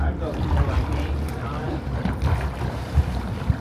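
Wind rumbling on the microphone over faint water sloshing and splashing from a person swimming in a pool.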